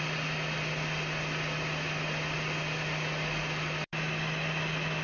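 Steady machine hum from a running RGB laser and galvoscanner rig: a low tone over an even hiss. It drops out for an instant about three and a half seconds in.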